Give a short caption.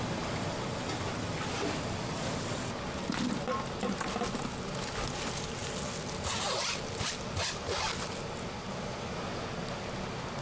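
Tap water running steadily into a steel basin while gloved hands slosh and squeeze chopped cabbage greens in the water.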